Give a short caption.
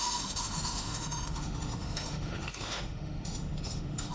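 Dry muskmelon seeds poured from a plastic packet into an empty nonstick frying pan, scattering over the pan's surface, over a steady low hum.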